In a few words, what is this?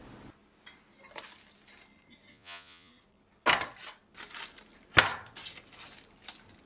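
plastic wrap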